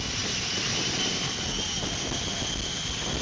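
Jet engines of a jet-powered drag truck running, a loud steady rush of noise with a high turbine whine above it that climbs slightly partway through.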